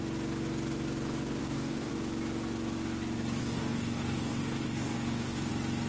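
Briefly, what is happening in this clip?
A small portable water-pump engine, run on LPG from a gas cylinder, running steadily. Its speed dips and recovers slightly a few times.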